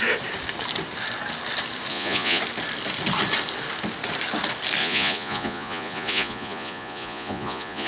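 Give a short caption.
Water spray from a garden hose splattering on a wet wooden deck while a Weimaraner snaps at the stream and scrabbles about on the boards, with several louder bursts of spray.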